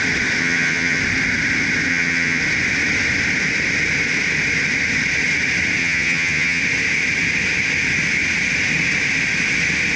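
Steady rushing roar of a MiG-31's two D-30F6 afterburning turbofans at takeoff power, mixed with airflow over the airframe, heard from a camera mounted outside on the fuselage as the jet rolls and lifts off.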